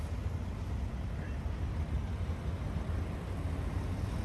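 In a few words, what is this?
semi truck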